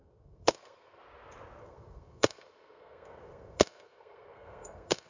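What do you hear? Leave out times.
Suppressed AR-15 (Midwest Industries rifle with a Silencer Inc. 5.56 suppressor) firing M855 ball in slow semi-automatic fire.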